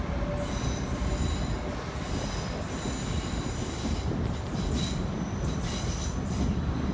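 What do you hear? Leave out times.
LNER Azuma passenger train running out along the platform road with a steady low rumble and a faint steady whine.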